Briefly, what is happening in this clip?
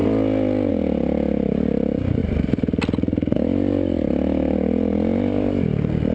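Dirt bike engine running hard, close to the microphone, its pitch rising and falling over and over as the throttle is worked through ruts.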